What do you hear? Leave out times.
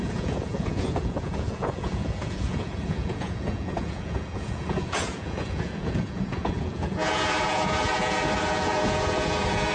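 Diesel-hauled freight train passing close by.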